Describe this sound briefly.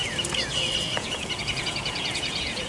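Birds calling outdoors: many quick, high chirps all through.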